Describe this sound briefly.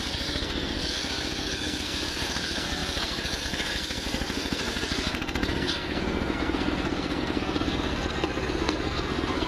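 Homemade engine-driven circular-saw sawmill running continuously while its blade rips lengthwise through an old mahogany log. The tone of the engine and blade changes a few times as the saw goes into and out of the cut.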